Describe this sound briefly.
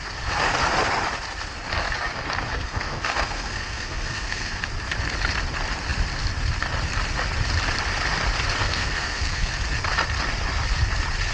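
Skis hissing and scraping over packed snow during a downhill run, with heavy wind rumble on the microphone. The scraping swells and fades several times.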